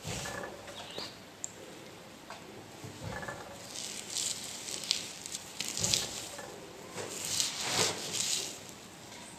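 Hands rubbing and patting through short natural hair, working gel in: faint, irregular scratchy rustles, loudest in the second half.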